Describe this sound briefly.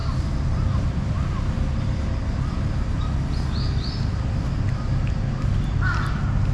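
Birds calling in park trees: short arched notes in quick groups and spaced repeats.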